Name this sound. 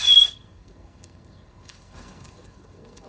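pigeon wings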